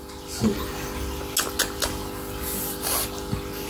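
Three quick, soft lip smacks of a baby kissing a cheek, about one and a half seconds in, over a faint steady hum.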